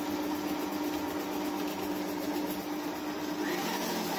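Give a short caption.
Kenwood Prospero kitchen machine running its food processor attachment with the slicing disc, shredding cabbage fed down the tube.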